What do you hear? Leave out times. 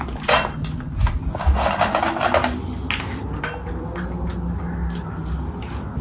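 A toy poodle eating from a stainless-steel bowl: scattered small clicks of food and teeth against the metal.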